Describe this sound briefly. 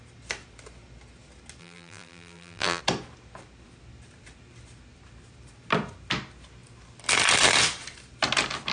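Tarot deck being shuffled by hand: scattered soft clicks and taps of cards against each other.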